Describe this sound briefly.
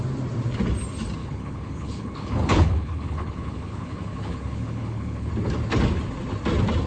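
Front-loader garbage truck with a carry-can cart-tipping arm, its diesel engine running while the hydraulic arm grabs and tips a trash cart, with repeated sharp metal clanks and knocks.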